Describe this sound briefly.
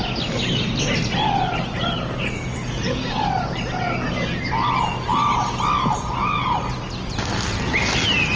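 Woodland birds singing.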